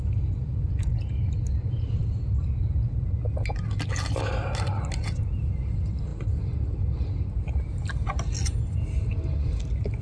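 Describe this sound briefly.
Someone eating and chewing, with scattered short clicks and scrapes, over a steady low outdoor rumble.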